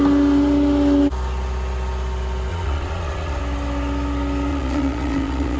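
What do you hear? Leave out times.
Heavy equipment's engine running steadily, with a strong droning tone over it that swells and drops away several times.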